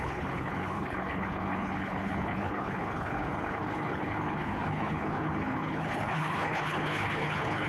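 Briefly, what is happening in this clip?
Trailer-mounted mobile wood chipper with a 41 hp combustion engine running steadily.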